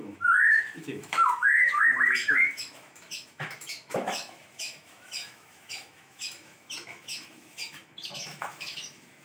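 Bird calls: several short calls that bend up and down in pitch over the first three seconds, then short sharp chirps repeated about twice a second.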